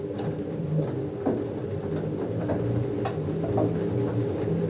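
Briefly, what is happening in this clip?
LG F10A8HDS5 front-loader's direct-drive motor turning the drum in a wash cycle: a steady hum with a pulsing low tone, while the denim load tumbles and sloshes in the water with scattered clicks and knocks.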